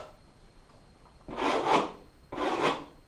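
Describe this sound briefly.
A drywall knife scraped across a drywall patch in short, rasping strokes: two light passes.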